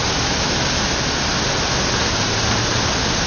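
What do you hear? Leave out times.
Steady rush of running water, an even hiss that holds without pause or change.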